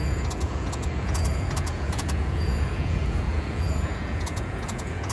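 Casino floor din with a steady low rumble, over which a Konami video slot machine's reels spin and stop with a run of light clicks and short high chime tones.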